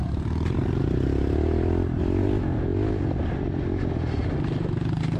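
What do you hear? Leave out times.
Small pit bike engine heard from on board while riding a dirt trail, revving up and down again and again as the throttle is worked.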